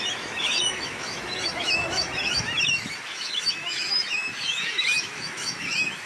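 Many birds chirping repeatedly in quick, short notes, with the voices of onlookers calling underneath.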